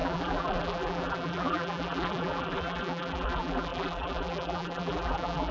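Small sea waves washing steadily onto a sandy beach, with wind rumbling on the microphone and faint voices of people on the beach.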